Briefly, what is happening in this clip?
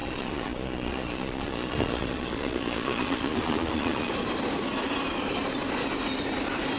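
Double-stack intermodal freight cars rolling past close by, their steel wheels running on the rails with a faint high wavering wheel squeal.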